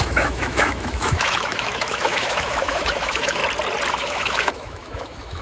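Water splashing and trickling in a stone channel, with many small clicks and splashes in the rush; it drops suddenly to a fainter stream hiss near the end.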